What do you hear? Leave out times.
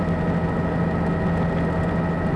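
Steady drone of a helicopter, an even hiss with several constant hum tones and no change in pitch or level.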